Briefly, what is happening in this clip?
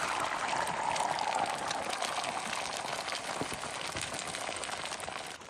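Eggs frying in hot oil in a pan.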